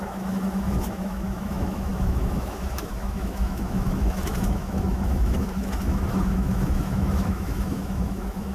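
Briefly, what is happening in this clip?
Road noise inside the cabin of a moving truck.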